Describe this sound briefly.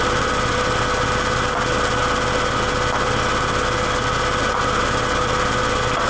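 Steady electrical hum and hiss.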